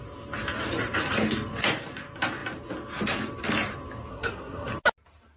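A cat playing with a small plastic toy on a tiled floor by a door: irregular light clicks and taps that stop abruptly about four and a half seconds in.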